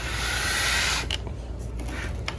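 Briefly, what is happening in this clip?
A steady low hum.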